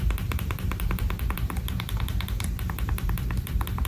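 iPhone 15 Pro volume buttons pressed over and over through a slim case's metal button covers: a faint, quick run of clicks, several a second. The buttons are tactile and not stiff.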